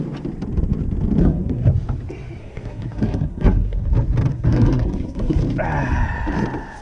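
A canoe being lowered off the shoulders at the end of a portage carry: loud rumbling handling noise with repeated knocks and thumps, and a brief higher-pitched sound about five and a half seconds in.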